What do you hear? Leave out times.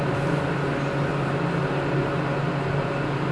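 Hotel elevator car in motion: a steady low mechanical hum.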